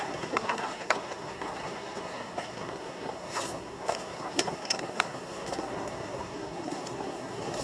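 Vehicle driving slowly over a rough, stony dirt track: a steady rumble with scattered knocks and rattles.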